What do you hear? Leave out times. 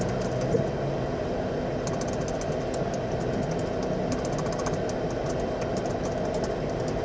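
A steady rumbling hiss of outdoor background noise.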